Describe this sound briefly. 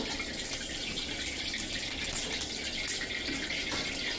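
Kitchen tap left running, water splashing steadily into a sink.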